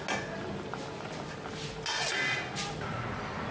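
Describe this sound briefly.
Kitchen prep sounds: irregular sharp knocks of a knife on a plastic chopping board and a nonstick pan clanking.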